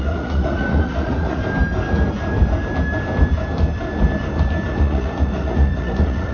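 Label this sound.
treadmill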